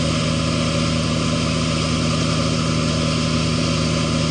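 Wake boat's inboard engine running steadily under way, an even low drone, over a steady hiss of churning wake water.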